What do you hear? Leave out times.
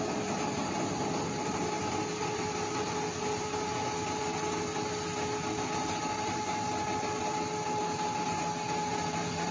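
YMPJ218 mobile wood chipper running: a loud, steady mechanical noise with a steady whine over it and no breaks or impacts.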